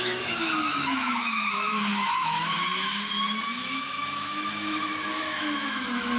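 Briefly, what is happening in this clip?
Two drift cars, a Toyota Soarer and a Mazda Miata, sliding in tandem.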